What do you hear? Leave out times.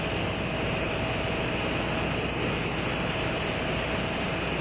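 Steady background hiss with a low hum; no distinct sounds stand out.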